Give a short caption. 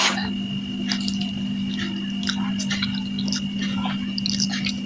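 Metal spoon clinking and scraping against a plate at irregular intervals as a child scoops up instant noodles, over a steady low hum.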